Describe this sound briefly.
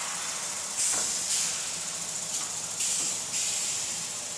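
Chocolate chip depositing machine running.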